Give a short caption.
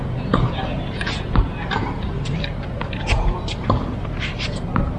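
Tennis balls being struck by rackets and bouncing on a hard court during a practice rally: a series of short, sharp pops and knocks at irregular intervals.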